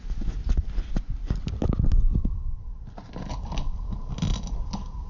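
Close handling noise: scattered clicks and rustles of a plastic zip tie being picked up and handled, with low rumbling bumps from a GoPro camera held in the mouth, loudest about one and a half seconds in.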